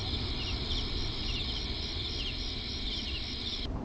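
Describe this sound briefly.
Night ambience of chirping insects.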